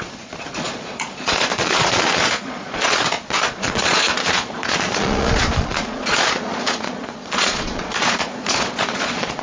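Metal head bolts clicking and clattering against the head of a Series G diaphragm pump as the head is fitted and the bolts are set in by hand: quick, irregular runs of sharp clicks, with a dull knock about five and a half seconds in.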